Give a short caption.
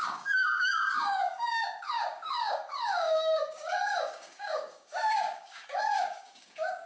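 One-month-old Petit Basset Griffon Vendéen puppies play-fighting, giving a quick string of short, high whining and yelping calls that bend down in pitch.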